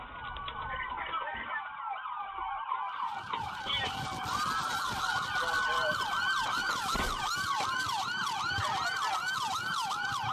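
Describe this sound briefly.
Several police sirens sounding at once, rapid yelp sweeps overlapping slower rising and falling wails.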